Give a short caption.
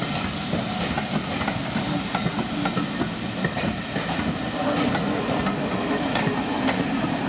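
Passenger coaches of a steam-hauled train rolling past close by: a steady rumble and clatter of their wheels on the rails.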